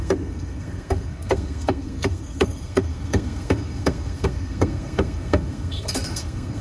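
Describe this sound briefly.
Cleaver chopping roast meat on a wooden chopping block.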